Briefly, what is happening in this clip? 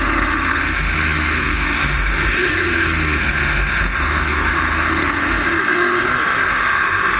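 Race-car engine heard from inside the cockpit, loud and continuous. Its revs climb and fall over and over.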